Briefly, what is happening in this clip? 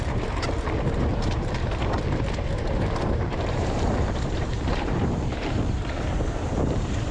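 Wind buffeting the microphone as an electric mountain bike rolls fast down a dirt trail strewn with dry leaves.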